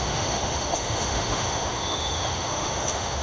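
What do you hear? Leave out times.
Outdoor evening ambience: insects shrill steadily at a high pitch over a low rumble.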